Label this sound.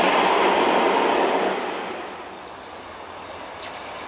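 train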